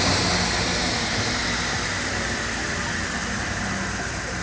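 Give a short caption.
Altendorf F45 sliding table saw running under no load, its main saw blade and scoring blade spinning with a steady whirring hiss.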